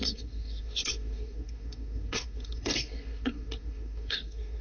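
Plastic pry pick popping press-fit flex-cable connectors off the Samsung Galaxy A42 5G's circuit boards: a handful of light, irregular clicks and taps, the sharpest about three seconds in.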